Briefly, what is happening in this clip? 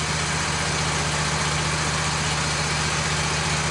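Wood-Mizer LT15 portable sawmill's engine idling steadily while the saw head stands still between cuts.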